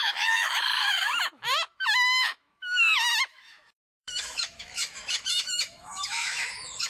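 Amazon parrots squawking loudly, followed by two warbling, wavering calls. After a break about four seconds in, a busier mix of bird chirps and clicks.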